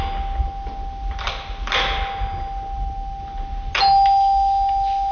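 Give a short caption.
Doorbell ringing.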